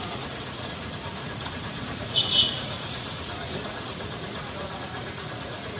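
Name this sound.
vehicle engine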